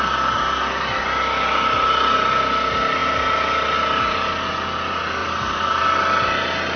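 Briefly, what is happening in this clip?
Overhauled Volvo Penta HS1A marine transmission (2:1 reduction) running under test, a steady mechanical hum with a thin, steady high gear whine. It is the sound of a quiet-running rebuilt gearbox at working temperature.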